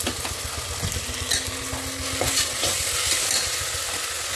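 Onions, tomatoes and green chillies sizzling in hot oil in a pressure cooker pot as a metal spoon stirs and scrapes the bottom, with scattered clicks of the spoon against the pot. The ginger-garlic paste has just gone in with them.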